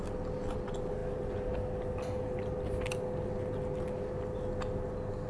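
Eating sounds: chewing of fried tempe gembus close to the microphone, with a few scattered small clicks, over a steady hum.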